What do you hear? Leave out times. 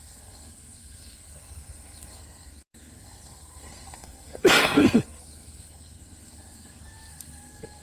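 Chicken calls.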